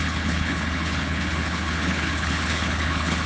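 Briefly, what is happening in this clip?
Tractor engine running steadily while powering a five-belt sesame reaper through the crop. It grows gradually fainter as the tractor moves away.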